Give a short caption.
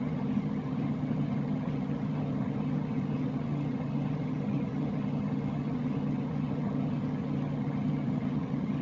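Microwave oven running: a steady, unchanging hum.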